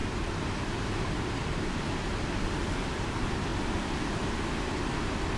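Heavy ocean surf breaking and washing over a rocky shore: a steady, deep rush of waves with no single crash standing out.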